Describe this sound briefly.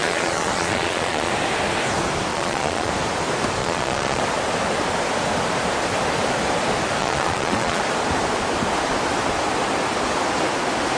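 A fast mountain river rushing over rocks, a steady, even sound of water.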